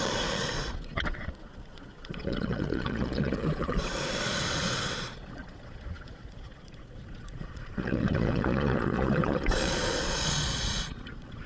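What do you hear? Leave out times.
Scuba diver breathing through a regulator underwater.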